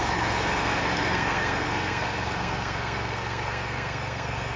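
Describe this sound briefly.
1969 Ford 140 garden tractor running steadily with its mower deck engaged, mulching dry leaves, a steady high whine over the engine. It grows louder as the tractor comes closer, eases off.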